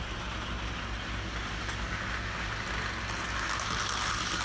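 Hornby BR Standard Class 9F model locomotive running on the layout track: a steady running noise of its motor and wheels, turning into rapid clicking and rattling as it passes close by about three and a half seconds in.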